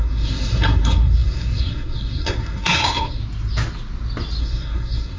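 A few light metallic clicks and clinks of small brake hardware being handled, the sharpest about three seconds in with a short ring, over a steady low hum.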